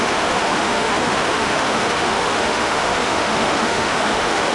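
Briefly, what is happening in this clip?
Multi-needle computer embroidery machine running steadily while it stitches, a continuous even mechanical noise.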